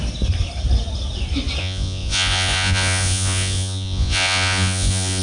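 Wooden rake pushed through a heap of paddy on a tarpaulin, spreading the grain. It gives two hissing rushes of sliding grain, each about a second and a half long, the first starting about two seconds in.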